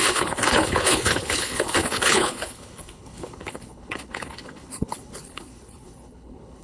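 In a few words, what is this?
sugar bag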